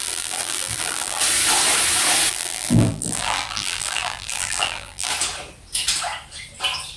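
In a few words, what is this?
water tap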